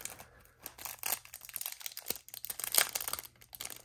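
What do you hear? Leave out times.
Packaging of a die-cast model car being unwrapped and handled.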